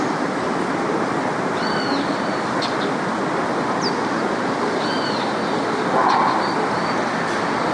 SQN 303 - Bloco F - Brasília, Brazil - AQN 303 - Bloco F - Brasília, Brazil
ambient sound in SQN 303 - Brasília, Brazil - WLD